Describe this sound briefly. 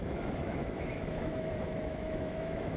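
Go-kart engine running at speed, its pitch rising and falling over and over as it accelerates and lifts, over a steady rushing noise.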